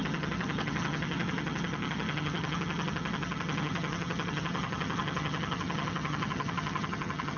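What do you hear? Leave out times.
Yanmar single-cylinder diesel engine of a two-wheel hand tractor running steadily under load as it works wet, soft paddy soil.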